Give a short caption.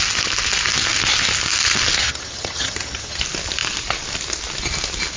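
Chicken kebabs on metal skewers sizzling over hot charcoal, with scattered sharp crackling pops.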